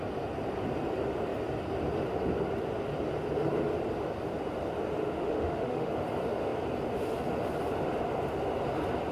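New York City subway D train running steadily through the tunnel, heard from inside the car as a loud, even rolling noise of wheels on rails.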